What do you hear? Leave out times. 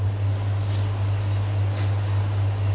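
Steady low hum, with a few faint soft crinkles and squishes of a piping bag being squeezed as cream leaves are piped.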